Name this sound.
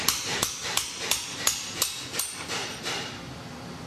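hammer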